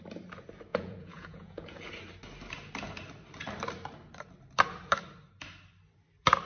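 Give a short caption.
Hard plastic sand toys clicking, tapping and knocking against each other and the wooden tabletop as they are handled and fitted together: an irregular patter of light taps with a few sharper clicks.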